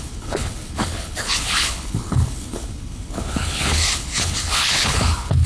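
Irregular close-up handling sounds: light clicks, scrapes and rustling, with a sharp knock about half a second in and a heavier thud near the end.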